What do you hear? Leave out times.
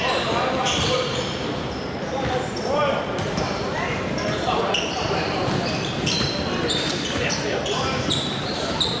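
Basketball bouncing on a hardwood gym floor during a game, with sneakers squeaking and players' indistinct shouts, all echoing in a large gym.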